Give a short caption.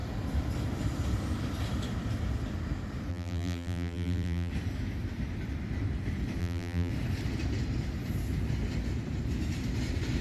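Aurizon intermodal freight train passing.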